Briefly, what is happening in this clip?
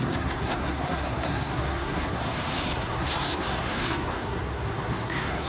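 Small clicks and scrapes as a speedometer cable's threaded metal nut is screwed by hand onto the drive output of a SpeedBox speed converter, over a steady low hum.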